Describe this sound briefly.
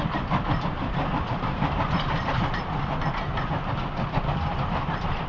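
Steam locomotive running, its exhaust beating fast and steadily under a steam hiss.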